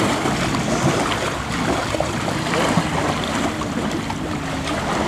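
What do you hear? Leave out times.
Shallow river water sloshing and splashing around an elephant as it stirs the water with its trunk.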